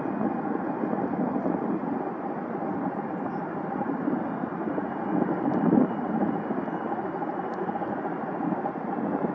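McDonnell Douglas CF-18 Hornet's twin General Electric F404 turbofans running at taxi idle as the jet rolls along the taxiway: a steady rush of engine noise with a faint thin whine over it.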